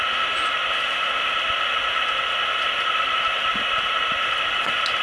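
Steady, even background hiss, with a couple of faint ticks near the end.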